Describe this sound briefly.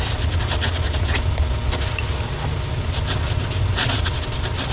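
TWSBI ECO fountain pen's steel nib scratching faintly across Clairefontaine paper while writing cursive, in quick, irregular little strokes. A steady low hum runs underneath.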